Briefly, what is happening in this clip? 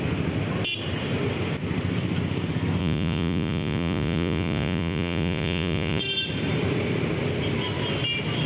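Busy street traffic: a steady rumble of passing vehicles.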